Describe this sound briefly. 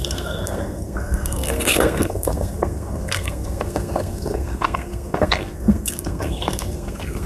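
Close-miked eating: chewing and mouth noises as rice and curry are eaten by hand, with fingers mixing the food on a steel plate.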